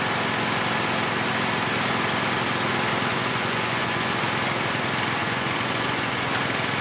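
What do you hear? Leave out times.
Walk-behind snowblower's small gasoline engine running steadily while its impeller throws grain out of the chute in a continuous rush.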